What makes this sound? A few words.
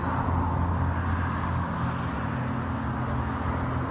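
engine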